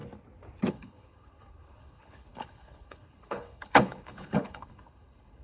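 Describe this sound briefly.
Split firewood logs knocking against one another as they are picked up and dropped onto a pile: about six irregular wooden knocks.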